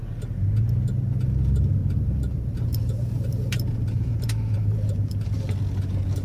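Road and engine noise inside a moving truck's cabin at highway speed: a steady low hum that grows louder about half a second in. Faint scattered clicks run through it.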